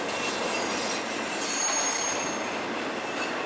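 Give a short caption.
Double-stack intermodal freight cars rolling steadily past: continuous rumble and clatter of steel wheels on the rails.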